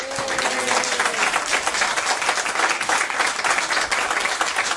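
A group of people applauding, the clapping starting suddenly and going on steadily.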